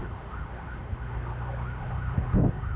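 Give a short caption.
A distant emergency-vehicle siren wailing in a fast yelp.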